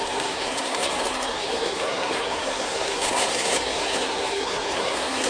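Light rustling and scraping of dry plant debris and gravel being handled in a succulent bed, a few short crisp rustles over steady outdoor background noise.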